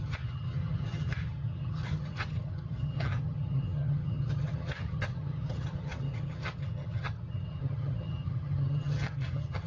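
Kitchen knife slicing a red onion on a plastic cutting board, in irregular sharp chops about one or two a second. Under it runs a steady low hum, and a faint high beep repeats about twice a second.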